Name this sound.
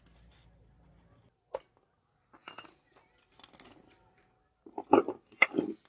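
model car parts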